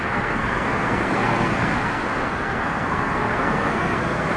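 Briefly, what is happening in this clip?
Twin-engine Airbus A320-family jet airliner landing and rolling out on the runway.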